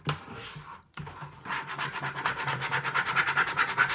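Plastic squeegee scraping fast back and forth over transfer tape on a vinyl decal stuck to a plastic bucket, burnishing the vinyl down so it sticks. The strokes are faint at first and become a quick, steady scratching after about a second and a half.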